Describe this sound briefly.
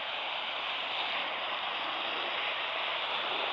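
Steady hiss of calm sea water washing gently along the shore.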